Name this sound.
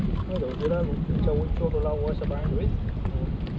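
wind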